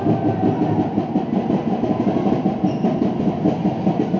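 Loud, dense, echoing crowd noise in a sports hall during a handball game, with many voices and clapping blending together. Short knocks from ball bounces and footsteps on the court run through it.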